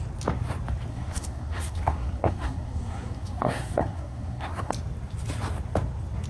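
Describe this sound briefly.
Scattered footsteps in snow: short, separate steps at irregular intervals, over a low steady rumble.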